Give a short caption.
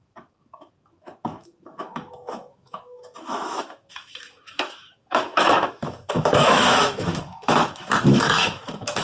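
Packing tape being pulled off its roll and pressed onto a cardboard box: two long stretches of noisy tape unrolling, with scattered knocks and rustles of the box being handled between them.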